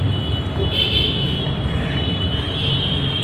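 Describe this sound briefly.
Steady low background rumble and hiss, with a few faint light ticks.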